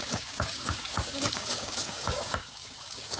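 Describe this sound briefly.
Cleaver chopping leafy vegetable greens on a wooden cutting board.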